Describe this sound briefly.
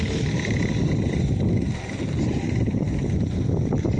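Road traffic on a highway: several vehicles, motorcycles among them, pass one after another, their engine and tyre noise swelling and fading over a steady traffic hum.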